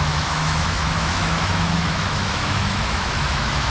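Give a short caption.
Road traffic running along the street.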